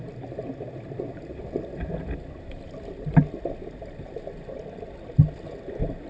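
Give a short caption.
Muffled rush and gurgle of stream water heard through a camera's underwater housing, with several sharp knocks.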